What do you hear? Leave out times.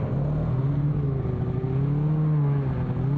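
Snowmobile engine running under way, its pitch mostly holding steady and rising and falling with the throttle several times.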